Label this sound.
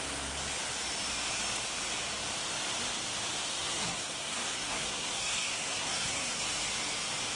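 noise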